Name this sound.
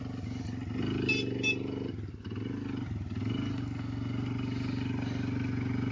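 ATV engine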